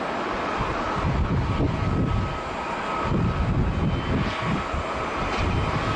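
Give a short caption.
Twin-engine jet airliner climbing out after takeoff, engines running at high power: a steady loud noise with a held whine, over an uneven low rumble.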